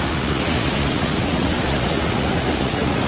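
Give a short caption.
Heavy surf from a hurricane swell breaking and washing up the beach: a dense, steady rush of water noise.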